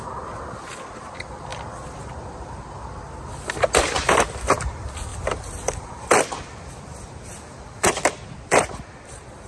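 Kicks striking a plastic Bissell vacuum cleaner, sharp knocks of hard plastic. A quick cluster comes about three and a half seconds in, the loudest blow a little later, and two more blows near the end.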